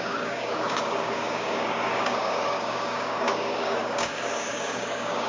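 National 'Powerful & Compact' vacuum cleaner running steadily, its motor giving a constant hum under the suction noise as the floor nozzle is pushed over rugs. A few brief sharp clicks sound through it.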